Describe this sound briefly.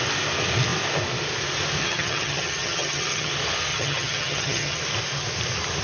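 Off-road 4x4 engine working under load on a muddy slope, with a loud hiss over its low hum.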